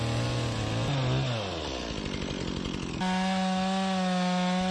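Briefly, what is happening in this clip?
Chainsaw cutting through lake ice around a frozen-in boat to break it loose. Its engine note dips and climbs again and again as the bar bites.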